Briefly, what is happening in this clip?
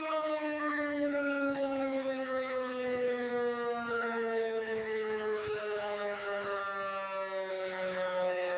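VEM DS977 electric motor siren holding a steady tone.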